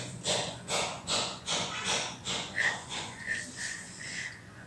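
Women's breathy laughter: a run of short gasping pulses, about three a second, fading out after about three seconds, followed by a few faint high squeaks.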